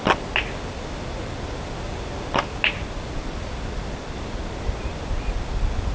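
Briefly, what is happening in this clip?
Three slingshot shots: each a sharp snap of the rubber bands on release.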